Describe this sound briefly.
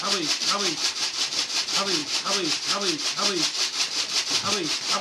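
Homing pigeons cooing.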